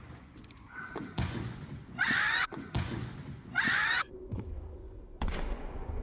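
A handball thudding on the wooden floor of a large sports hall and smacking into the goal, with four sharp echoing impacts, the loudest about five and a half seconds in. Two loud shouts from the kids come about two and four seconds in.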